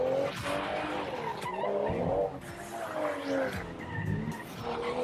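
2020 Toyota Supra engine revving up and down as the car drifts, its pitch rising and falling again and again, with the tyres skidding on wet tarmac.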